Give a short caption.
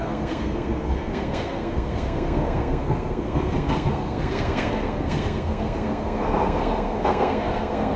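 London Underground Piccadilly line train (1973 Stock) heard from inside the carriage, running through a tunnel.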